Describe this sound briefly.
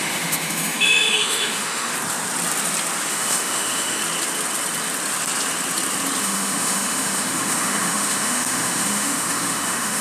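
Steady rushing noise of heavy rain and fast-flowing floodwater.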